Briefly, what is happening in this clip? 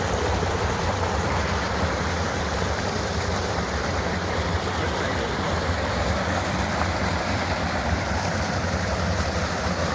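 Small mountain creek cascading over rocks into a plunge pool: a steady, unbroken rush of white water.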